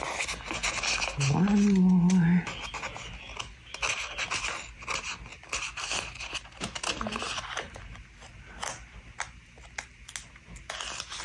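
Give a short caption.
Stickers being peeled from their backing sheet and paper handled, with scattered light crinkles and small clicks and ticks.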